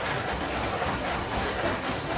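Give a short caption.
Sawmill machinery running steadily with a continuous rattling clatter.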